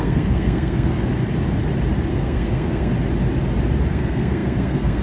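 Steady low rumble inside the cabin of a McDonnell Douglas MD-80 airliner in flight: airflow and engine noise.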